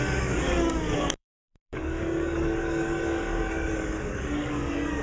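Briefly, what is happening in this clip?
Weidemann T6025 telehandler's diesel engine running as the machine drives, its pitch drifting up and down with engine speed.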